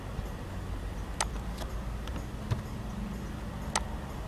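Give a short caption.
Computer mouse and keyboard clicks: about half a dozen sharp, unevenly spaced clicks, some in quick pairs, with a few fainter ones, over a faint steady hum.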